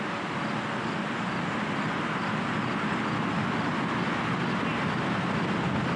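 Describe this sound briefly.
Steady outdoor background noise that slowly grows louder.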